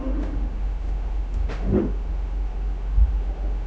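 Steady low background hum on the recording, with a brief faint vocal sound about two seconds in and a short low thump after three seconds.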